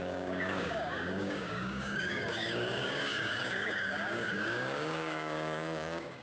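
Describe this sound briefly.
Rally car engines revving hard as the cars pass one after another. The pitch climbs and drops repeatedly through gear changes and lifts.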